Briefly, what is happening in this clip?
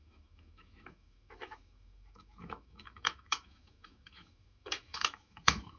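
Irregular clicks, taps and knocks of small metal and plywood parts being handled and fitted together by hand: a bolt, washer and wooden blocks going into a plywood jig with steel guide rods.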